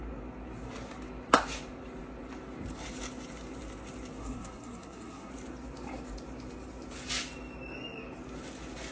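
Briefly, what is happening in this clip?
Kitchen handling sounds over a steady low hum.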